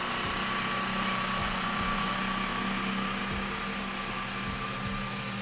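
Power burnishing tool with a 2-in-1 sandpaper and Scotch-Brite wheel running with a steady whine while a charred whiskey-barrel stave is worked back and forth against it to smooth its edges. The whine dips near the end.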